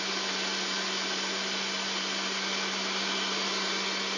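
Personal bullet-style blender motor running steadily at full speed, blending milk and mango into a milkshake. A constant hum sits under the even motor noise.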